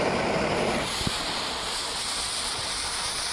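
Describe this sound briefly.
15 mm rocket motor burning ball-milled black powder in a static test.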